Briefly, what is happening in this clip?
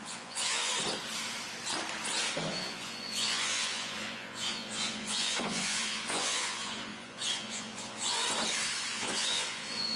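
Electric R/C monster trucks driving on a hard floor: motor and gear whine rises and falls with the throttle over tyre scrub, with several sharp knocks as the trucks land, hit things and tumble.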